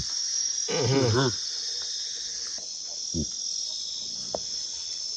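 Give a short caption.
A steady high chorus of crickets and other night insects, broken by a few short, louder low sounds.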